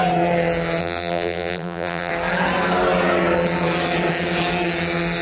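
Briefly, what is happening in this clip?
Spec Miata race cars' four-cylinder engines running hard as the cars come through a corner one after another, their engine notes rising and falling as each goes by, over a steady low drone.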